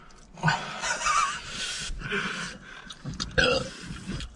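A man blowing and hissing breath out through his open mouth against the burn of very hot chilli wings, a long breathy exhale starting about half a second in, followed by a short vocal grunt.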